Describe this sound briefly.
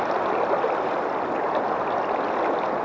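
Steady rush of river water flowing over a shallow riffle.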